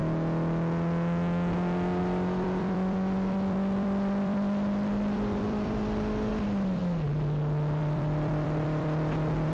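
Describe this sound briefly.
Opel Astra F engine under hard acceleration at 0.8 bar of boost, heard from inside the cabin.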